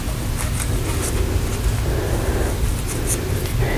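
A gardening knife tip wiggling and poking drainage holes through the bottom of a soil-filled disposable coffee cup, heard as faint scratches and small clicks spaced irregularly.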